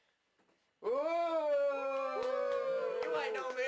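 Several voices break into long, drawn-out cries together about a second in, overlapping and held, as a mock talk-show audience greets a guest; sharp hand claps start joining in near the end.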